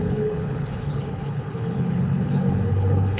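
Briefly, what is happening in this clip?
Steady low mechanical rumble outdoors.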